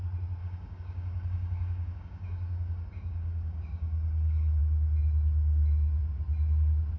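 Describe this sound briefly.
Canadian National diesel locomotives approaching.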